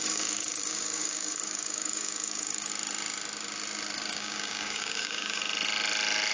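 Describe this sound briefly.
A wood lathe starts up and a bowl gouge cuts into a spinning block of 2x8 construction lumber, giving a loud continuous shaving and scraping noise over the lathe motor's steady hum.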